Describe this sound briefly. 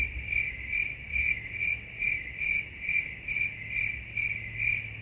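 Insect chirping, like a cricket.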